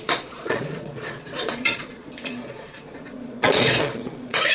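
Metal spatula clinking and scraping against a metal kadhai as boiled small potatoes are scooped and tipped out into a steel plate. A few scattered clinks come first, then louder scraping about three and a half seconds in and again just before the end.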